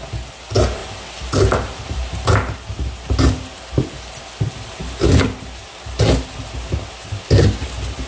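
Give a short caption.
Chef's knife chopping moringa (drumstick) pods on a bamboo cutting board.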